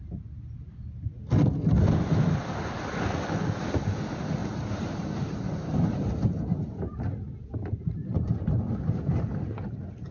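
Plastic sit-on-top kayak hull dragged across sand and pebbles, a loud scraping that starts suddenly about a second in and fades as the boat moves off toward the water. Fainter knocks and clatter follow as it is handled at the water's edge.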